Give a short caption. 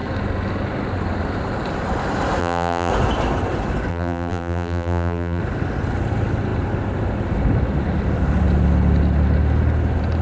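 Ride-along sound from a motorcycle in light traffic.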